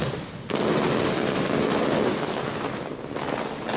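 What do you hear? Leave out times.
Aerial fireworks bursting.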